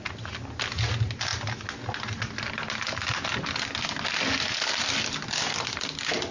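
Foil pouch of a fiberglass splint roll crinkling and crackling as it is handled and folded over by hand to seal its cut end, in a series of irregular rustles that grow busier in the second half.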